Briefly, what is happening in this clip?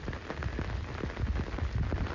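Rain falling steadily, with many separate drops ticking sharply on a nearby surface over the hiss, and a low rumble underneath.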